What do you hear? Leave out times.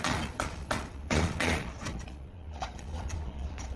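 A hammer driving nails into the frame of a wire-mesh door.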